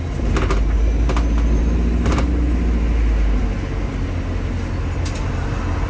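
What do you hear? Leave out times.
Interior noise on the upper deck of a moving double-decker bus.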